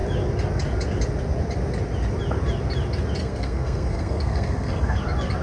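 Heron nestlings calling from the nest: short, high, falling chirps in quick little runs of three or four, repeated throughout, over a steady low rumble.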